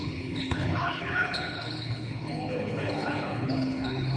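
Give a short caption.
A basketball bouncing on a wooden sports-hall floor in repeated sharp knocks, with players' voices calling out across the echoing hall over a steady low hum.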